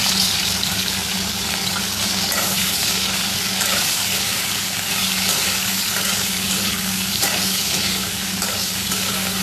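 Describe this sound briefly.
Pork belly cubes sizzling as they fry in oil in a metal kadai, a steady hiss throughout.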